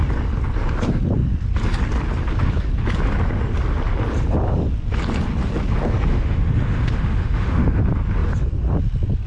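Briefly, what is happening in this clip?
Heavy wind buffeting on the microphone with a steady low rumble and many sharp knocks and rattles, as from a mountain bike ridden fast down a dirt jump trail.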